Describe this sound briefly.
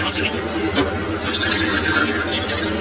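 Water pouring in a steady stream from an electric kettle over a geoduck clam and splashing into a glass bowl.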